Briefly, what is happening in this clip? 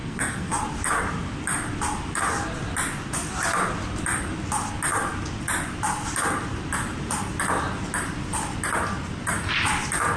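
Table tennis ball clicking in a steady rally, bouncing on the table and struck by a paddle in block practice.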